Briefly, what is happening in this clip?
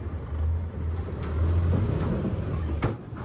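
Diesel engines of heavy earthmoving machinery running steadily under load.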